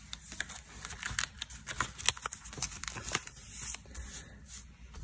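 Paper planner pages being handled and turned, with small rustles and crinkles for about four seconds.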